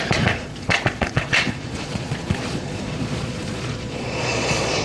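Powder puff patting: a quick run of soft taps in the first second and a half, then quiet with a faint rustle near the end.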